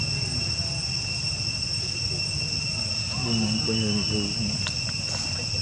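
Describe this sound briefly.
Steady, high-pitched drone of insects, an unbroken whine that holds the same pitch throughout.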